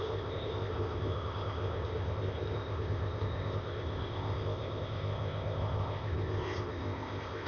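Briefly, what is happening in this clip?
Electric drive motor of a retractable folding-fabric pergola roof running with a steady low hum as the pleated roof retracts along its rails.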